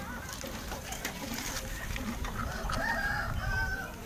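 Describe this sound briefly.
Chickens clucking, with a few sharp clicks and taps scattered through.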